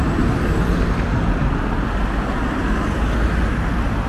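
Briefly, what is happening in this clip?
Road traffic on a busy town street: cars driving past close by over a steady low rumble.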